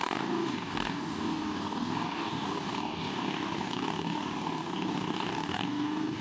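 Harley-Davidson V-twin motorcycle engine running steadily at low revs as the bike rolls slowly by.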